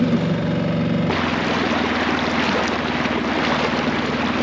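Dinghy outboard motor running steadily. About a second in, a loud hiss of rushing, splashing water takes over as the dinghy moves through the water, with the motor hum still underneath.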